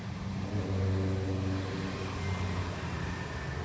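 A motor vehicle engine running steadily: a low hum with a few faint tones above it, strongest from about a second in.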